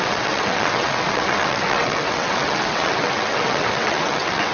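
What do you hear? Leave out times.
Heavy wind-driven rain from a microburst thunderstorm, a steady hiss of downpour on the roofs.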